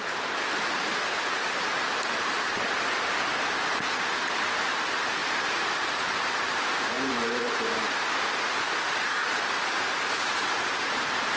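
Steady hiss of rain falling, with a few sharp clicks and a brief faint voice about seven and a half seconds in.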